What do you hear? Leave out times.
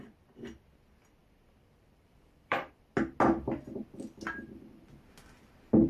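A screwdriver working a rusty screw out of a Chassepot rifle part, with short scraping creaks.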